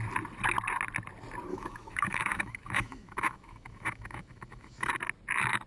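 Lake water splashing and lapping close to the microphone as a swimmer strokes through it, in irregular bursts with a few sharp clicks.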